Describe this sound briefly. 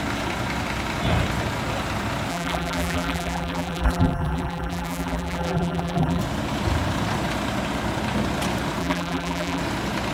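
Front-loader garbage truck's diesel engine idling steadily, with heavy clunks and bangs as junk is thrown by hand into the metal container on its forks.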